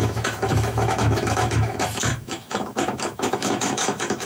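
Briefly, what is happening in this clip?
Screwdriver backing out the mounting screws of an old brass-finish doorknob: a run of light, irregular metal clicks and ticks.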